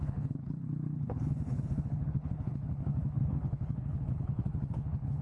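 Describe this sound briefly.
Honda Grom motorcycles' 125 cc single-cylinder engines idling steadily.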